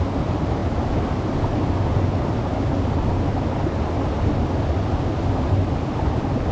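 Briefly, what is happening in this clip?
Waterfall: water pouring and splashing in a steady, deep rush that does not change.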